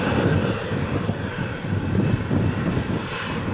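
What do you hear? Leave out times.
Boeing 737 Next Generation airliner's turbofan jet engines running at high power as the jet rolls along the runway: a steady deep rumble with a rushing hiss above it.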